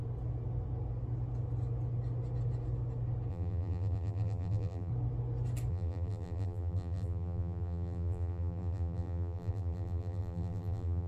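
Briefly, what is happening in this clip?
A cotton swab rubbing Bare-Metal Foil down onto a plastic model exhaust, giving faint, intermittent scratching, over a steady low hum.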